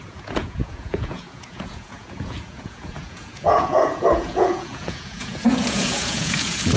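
A dog barks a few times about three seconds in. Then, with the gas grill opened, food starts sizzling on the grates: a steady hiss that sets in about five seconds in and keeps on.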